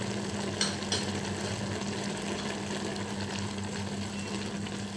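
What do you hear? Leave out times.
Minced beef, onion and tomato simmering in water in a karahi, a steady bubbling hiss over a steady low hum.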